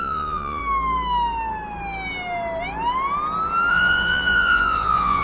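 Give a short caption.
Police car siren wailing.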